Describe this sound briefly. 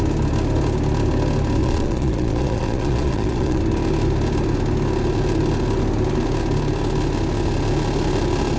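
Diesel engine of a Volvo B7TL double-decker bus running steadily, heard from inside the bus as a low, even hum.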